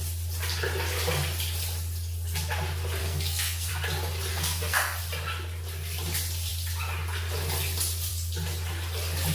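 Water running and splashing in a small tiled bathroom as a person washes their body and face, with irregular splashes over a steady low hum.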